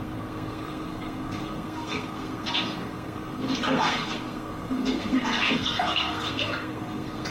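Hands washing in water in tin buckets: irregular splashing and sloshing, busiest through the middle of the stretch, over a steady faint hum.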